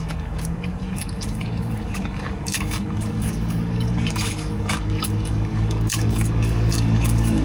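Close-up chewing and biting of a chicken sandwich: wet mouth clicks and smacks scattered throughout, over a low steady hum.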